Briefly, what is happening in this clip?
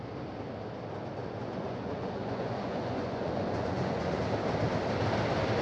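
A locomotive running across a steel truss railway bridge, its wheels rumbling and clattering on the rails.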